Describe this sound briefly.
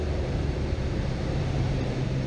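Cessna 172's piston engine and propeller droning steadily in flight, heard from inside the cockpit.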